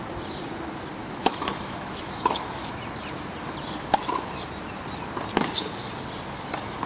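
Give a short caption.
Tennis ball struck by rackets and bouncing on a hard court during a rally.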